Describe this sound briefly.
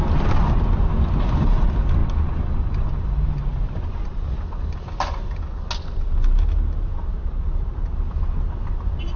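Car interior road noise picked up by a dashcam: a low engine and tyre rumble that slowly fades, with a few sharp knocks.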